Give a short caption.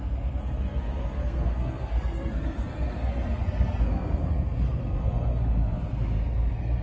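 A steady low rumble.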